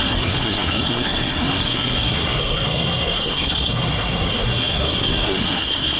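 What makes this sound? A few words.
cricket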